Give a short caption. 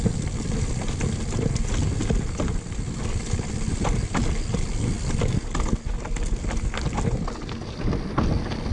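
Mountain bike riding fast down a rocky dirt singletrack. The tyres rumble and crunch over dirt and stones, with frequent sharp rattles and knocks from the bike as it takes the bumps.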